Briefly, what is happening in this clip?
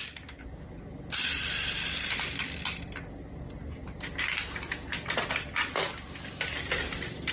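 Small diecast metal toy cars being handled: a scattered series of sharp clicks and clacks, with a few short stretches of scraping or rattling.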